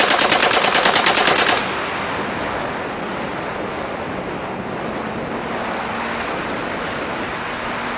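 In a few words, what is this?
machine gun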